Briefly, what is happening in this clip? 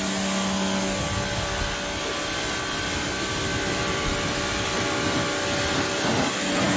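Pressure washer running with a steady hum under the hiss of its water jet as it sprays down the front grille and tyres of a side-by-side UTV.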